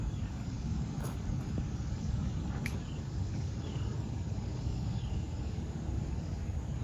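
Outdoor ambience: a steady low rumble with a few short, falling bird chirps and two brief clicks.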